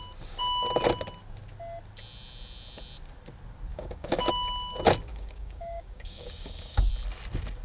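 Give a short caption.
Robotized manual gearbox being shifted with the ignition on and the engine off.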